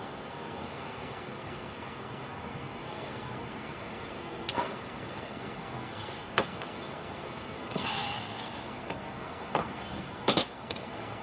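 Steady workshop background noise with a handful of sharp metal knocks and clinks from tools and metal being handled, the loudest a quick double knock near the end.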